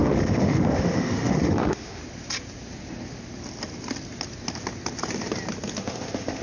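Loud outdoor rumble with clatter, typical of a ferry loading ramp with wind on the microphone, cutting off suddenly about two seconds in. After it comes a much quieter open-air background with faint voices and a few light clicks.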